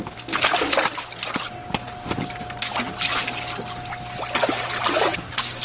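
Water splashing and sloshing in a tank of live fish as a dip net scoops one out, in irregular splashes over a steady low hum.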